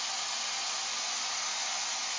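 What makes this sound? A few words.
hair dryer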